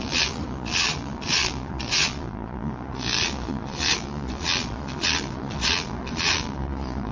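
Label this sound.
broom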